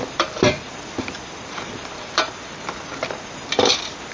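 Scattered metal clicks and knocks of steel saw-stand parts and bolt-and-nut hardware being handled and fitted, the sharpest knock about half a second in and a few more near the end.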